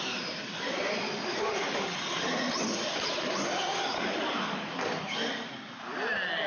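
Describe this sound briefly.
R/C monster trucks racing across a concrete floor, their motors whining and rising and falling in pitch as they speed up and slow down.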